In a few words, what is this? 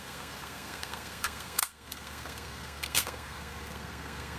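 rifle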